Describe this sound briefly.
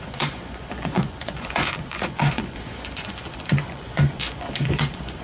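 Small screwdriver prying up the plastic keyboard trim strip of a Dell Inspiron N5110 laptop: irregular plastic clicks and snaps as its clips come loose, a couple of them sharper, with short scraping sounds between.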